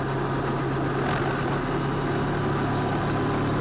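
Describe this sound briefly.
CFMOTO 650MT's parallel-twin engine running steadily as the motorcycle rides along, its pitch stepping up and down several times as the throttle changes through the bends. A steady rush of wind noise from the bike-mounted camera runs under it.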